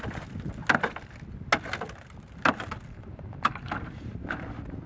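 Pickaxe chopping ice in a frozen livestock water trough: about six sharp cracking strikes, roughly one a second.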